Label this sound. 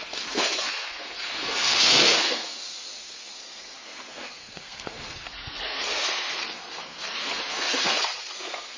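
ocean waves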